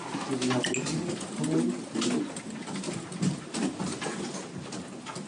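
Scattered clicks of students typing on small tablet keyboards, over a low background murmur, with a brief high squeak about a second in.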